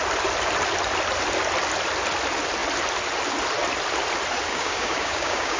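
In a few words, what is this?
foil, stream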